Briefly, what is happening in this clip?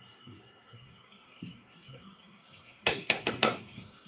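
Thick curry gravy with prawns and eggs boiling in a pan: bubbles burst in a steady run of irregular low plops.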